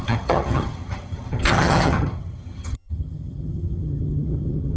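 A door slammed shut hard about one and a half seconds in, after a couple of lighter knocks. The sound then cuts out abruptly and a low rumbling drone slowly swells.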